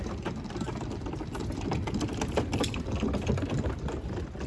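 Wheels of a large wheeled bin cart rolling over wooden decking boards: a rapid, irregular clatter of clicks and knocks over a low rumble.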